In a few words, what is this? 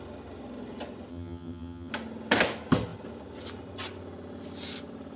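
washing machine motor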